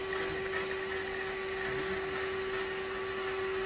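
Canister vacuum cleaner running steadily, its motor giving a constant whine over an even rushing of air.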